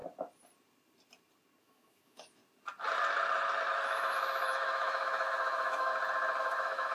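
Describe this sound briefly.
A knife cutting lemons on a cutting board, a few scattered knocks and clicks.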